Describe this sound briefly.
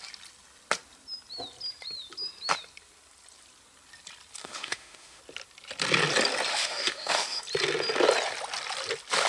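Sharp knocks and clinks of ice being broken up and lifted out of a hollowed-log water trough.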